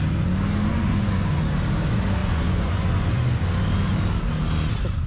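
Off-road vehicle engine revving, its pitch rising and falling twice, with a steady hiss over it that drops away about four and a half seconds in.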